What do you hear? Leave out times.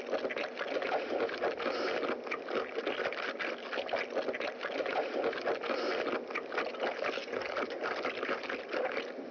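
Close-miked chewing of boiled octopus tentacle: continuous wet, sticky mouth sounds with many small clicks.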